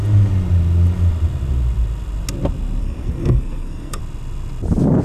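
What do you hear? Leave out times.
Renault Thalia's engine revved with the gas pedal, heard from inside the cabin.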